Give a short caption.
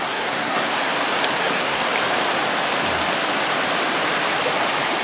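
A small creek flowing steadily, the water rushing and splashing over rocks.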